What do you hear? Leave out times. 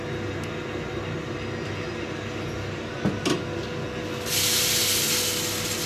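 A steady low background hum with a constant tone.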